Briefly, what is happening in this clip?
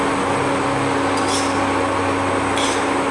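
Steady hum and fan noise from an electric cooktop heating a stainless steel saucepan of dry sugar.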